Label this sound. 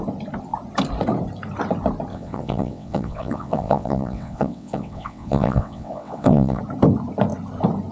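water splashing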